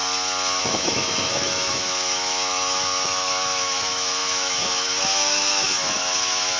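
Small engine of a power sprayer running at a steady speed, driving a herbicide spray lance, with brief rustling and knocks about a second in and again later on.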